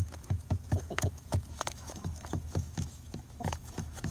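Hens pecking at wet gruel in a hand-held plastic tub, their beaks tapping the food and the container in quick, irregular taps, about four or five a second.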